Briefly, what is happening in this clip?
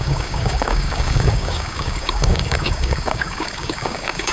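Outdoor riverside ambience.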